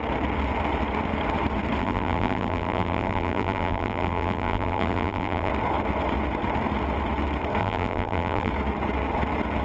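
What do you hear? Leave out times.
TANA Shark 440DT mobile waste shredder running, a steady mechanical hum from its turning rotor.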